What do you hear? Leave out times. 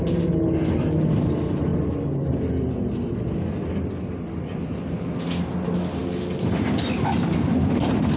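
MAZ-105 articulated city bus heard from inside the cabin, slowing down.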